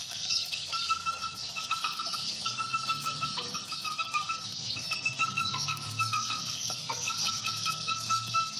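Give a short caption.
Experimental live-performance soundscape.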